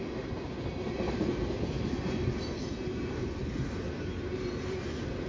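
Norfolk Southern mixed freight train rolling past at close range: a steady rumble of steel wheels on rail as tank cars and covered hoppers go by.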